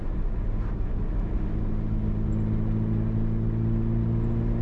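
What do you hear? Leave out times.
A vehicle's engine running under way on the road, with steady road noise.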